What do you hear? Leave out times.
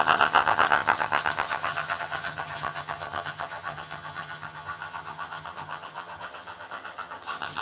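A model GWR Castle class steam locomotive's DCC sound, a Jamie Goodman sound file on an ESU LokSound 5 decoder, playing a steady run of exhaust chuffs through the model's speaker as it hauls its coaches.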